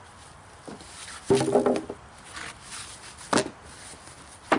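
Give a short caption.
Rough-sawn wooden boards set down on a lumber stack, knocking against the boards beneath: a few separate knocks.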